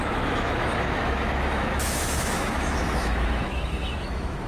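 A steady low rumble, with a sudden high hiss about two seconds in that lasts just over a second.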